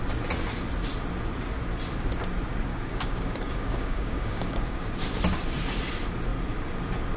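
Computer keyboard and mouse clicks at a desk, scattered and irregular, some in quick pairs, over faint room noise.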